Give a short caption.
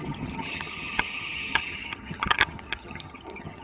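Scuba diver's regulator breathing underwater.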